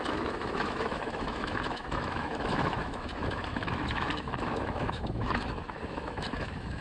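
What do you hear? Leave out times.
Mountain bike ridden over a track, heard from on the bike.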